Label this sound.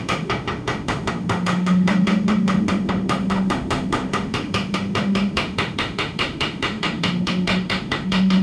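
tapping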